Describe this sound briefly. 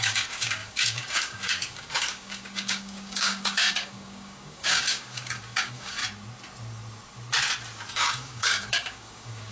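Irregular clicks and light metallic clinks as hands work on the Philips CD mechanism inside an open CD player's chassis.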